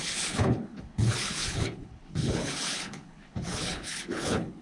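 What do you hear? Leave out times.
A fingertip dragged across the pollen-dusted painted metal roof of a pickup truck, drawing in the dust.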